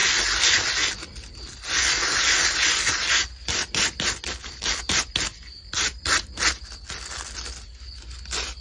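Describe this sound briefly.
Stiff-bristled hand brush scrubbing a rusty ring-shaped toy tractor part in soapy water.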